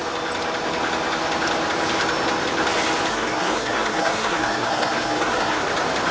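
Automatic facial tissue production line running: a fast, even mechanical clatter over a steady hum of several tones.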